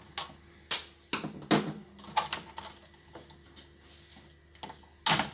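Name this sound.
screws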